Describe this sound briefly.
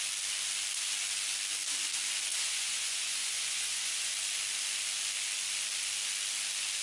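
Corona discharge from a 15 kV corona discharge tube: a steady high hiss with a few faint crackles scattered through it.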